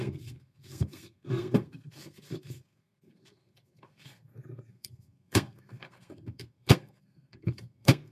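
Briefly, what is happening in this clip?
A brush scrubs paste wax into a rough pallet-wood frame in quick, continuous strokes.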